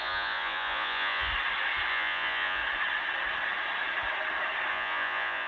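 Football stadium crowd noise, a steady even din with no single voice standing out, heard dull and thin as through a television broadcast.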